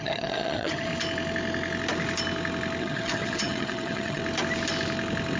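Small gasoline engine of a portable bandsaw mill running with a steady hum, with sharp clicks at intervals of about a second.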